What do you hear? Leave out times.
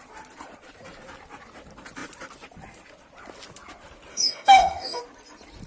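Shelter dogs panting and moving close by.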